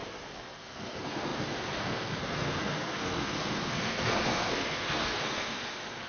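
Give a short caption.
Surf breaking on a beach.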